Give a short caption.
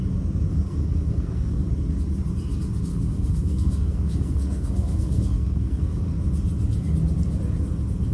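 Sharp clicks or snaps from hands working a man's hand and fingers during a massage.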